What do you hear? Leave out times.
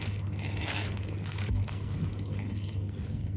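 Close chewing and biting of fast food.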